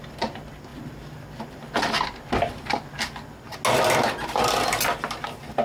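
Fan parts being handled and knocked together during disassembly: scattered clicks and knocks, then a louder rattling clatter about four seconds in that lasts about a second.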